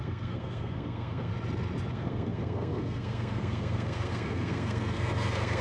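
Diesel locomotives at the head of a BNSF freight train approaching, a steady low engine drone growing gradually louder.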